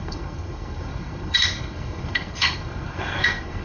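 A spoon clinking lightly against a bowl as chopped tomatoes are spooned out: four small, ringing clicks in the second half.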